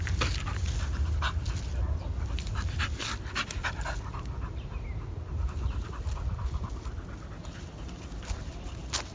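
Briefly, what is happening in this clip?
Pit bull panting while rolling on her back in grass, with scattered short rustles and clicks.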